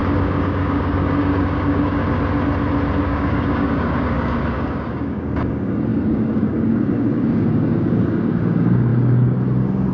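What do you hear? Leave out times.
Peterbilt semi tractor's diesel engine idling steadily.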